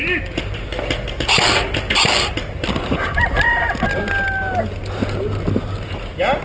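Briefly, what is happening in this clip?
Airsoft guns firing single shots.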